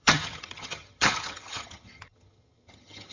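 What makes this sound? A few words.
paper bag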